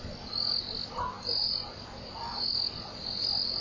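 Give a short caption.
Night chorus of insects and frogs: a high, thin pulsing trill all through.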